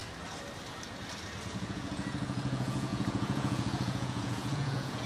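Road traffic with a small vehicle engine running close by, its low pulsing note growing louder from about two seconds in and easing off near the end.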